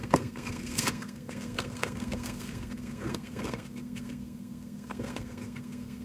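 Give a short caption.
European hamster digging and rustling among dry grain stalks and soil.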